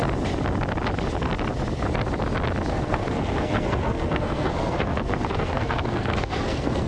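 Heavy wind buffeting the microphone held outside a fast-running EMU local train, over the steady low rumble of the train running on the track.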